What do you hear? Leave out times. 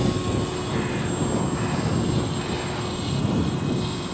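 Small electric motor and propeller of a 3 mm Depron RC flying wing in flight.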